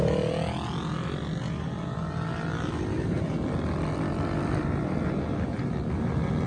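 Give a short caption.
Several small motorcycles, Honda Grom mini bikes among them, running and revving as a group rides by. Their engine pitch rises and falls as bikes pass close.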